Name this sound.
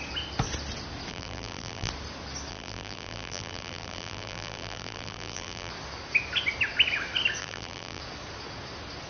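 bulbul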